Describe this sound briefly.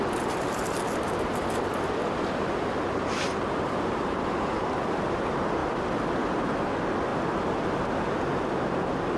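Steady rushing of flowing stream water, with a few small sharp clicks.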